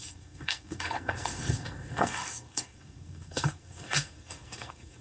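Paper rustling and light knocks as sheets of craft paper are handled and moved across a desk and cutting mat, with one sharp click about three and a half seconds in.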